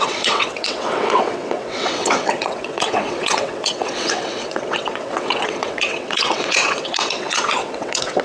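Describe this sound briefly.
Close-miked chewing of chewy, sauce-coated tteokbokki rice cakes.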